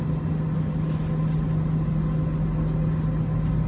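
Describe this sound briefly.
Airbus A320 engine start heard from the cabin: a steady droning hum.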